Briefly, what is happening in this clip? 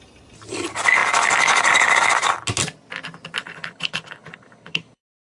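A run of handling noises: short scrapes, rustles and small clinks.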